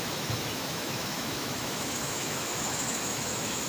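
Steady outdoor background noise with no distinct event, and one soft thump about half a second in.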